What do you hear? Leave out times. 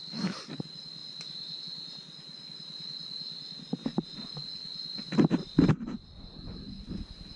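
A steady, high-pitched trill from a chorus of night insects, likely crickets. Over it come a few short knocks and rustles of branches and handling.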